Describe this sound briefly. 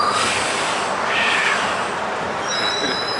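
Motor traffic rushing past close by on a highway, a steady loud roar of tyres and engines.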